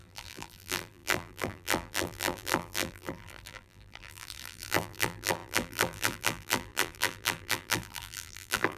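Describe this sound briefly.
Knife finely chopping green onions on a cutting board.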